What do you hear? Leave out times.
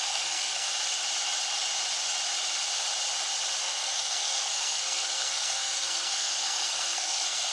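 Sawmill vertical band saw running and cutting lengthwise through a large timber beam: a steady, loud sawing noise with a constant high whine.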